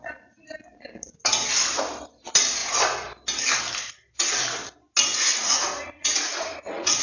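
Metal spatula stirring a wet vegetable curry in a steel kadai, scraping the pan. It comes as about seven strokes, each under a second, starting about one and a half seconds in.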